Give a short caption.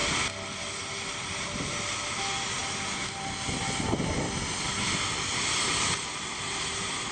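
Ground fountain firework spraying sparks.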